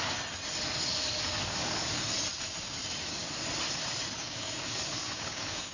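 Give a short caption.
Intermodal freight cars (trailers on flatcars and double-stack container well cars) rolling past close by: a steady rumble of steel wheels on rail with repeated clicks over rail joints and a high-pitched wheel squeal.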